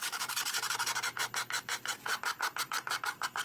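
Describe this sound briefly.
Sandpaper rubbed by hand over a thin plywood panel in fast back-and-forth strokes, a dry scratchy rasp that stops briefly a few times.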